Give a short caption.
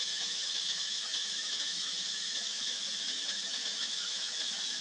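Steady high-pitched insect chorus, an unbroken shrill drone that keeps an even level.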